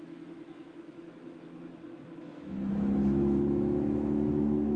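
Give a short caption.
Street noise with voices.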